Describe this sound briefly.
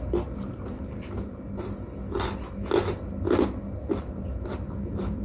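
Close-up chewing of a hand-fed mouthful of rice with side dishes.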